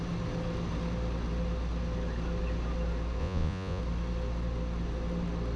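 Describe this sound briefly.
Twin Garrett TPE331-10 turboprop engines of a Turbo Commander running steadily at low taxi power. A steady mid-pitched tone sits over a low hum.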